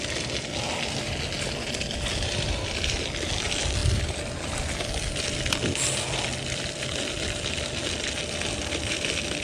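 Steady outdoor noise: a hiss with a flickering low rumble, with a single sharp click about five and a half seconds in.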